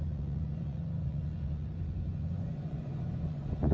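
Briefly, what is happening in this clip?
Toyota FJ Cruiser's 4.0-litre V6 running steadily under load as it crawls up a rock ledge, a low, even engine drone.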